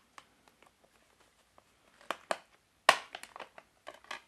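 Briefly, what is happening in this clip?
Clicks and plastic clatter from a clear multi-disc Blu-ray case as a disc is pressed and pried off its centre hub.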